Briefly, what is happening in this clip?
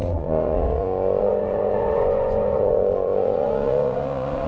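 Ford Shelby GT350R's 5.2-litre flat-plane-crank V8 driven hard on a track, revving up and dropping back with each gear change, heard mostly from inside the cabin.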